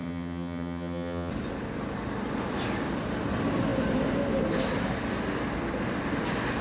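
Scania R580 tractor unit's V8 diesel engine running as the heavy truck and its low-bed trailer drive slowly closer, the rumble growing louder about halfway through. Short hisses break in a few times.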